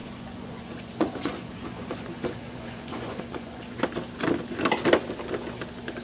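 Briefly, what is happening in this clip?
Scattered clicks and clunks of a mechanic handling filters and parts in a truck's engine bay during an oil and filter change, over a steady low hum.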